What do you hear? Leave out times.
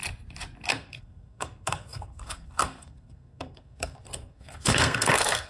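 Scattered small clicks and taps of a precision screwdriver backing out the screws of a laptop's heatsink and cooling-fan assembly.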